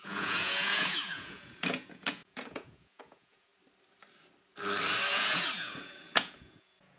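Makita miter saw making two crosscuts through a pine board, each cut lasting about a second and a half, with knocks of the board being shifted against the fence between them and a sharp click just after the second cut.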